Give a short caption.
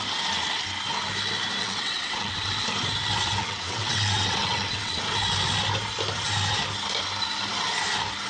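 Electric hand mixer running steadily, its beaters working through crumbly butter cookie dough, with scattered knocks against the bowl.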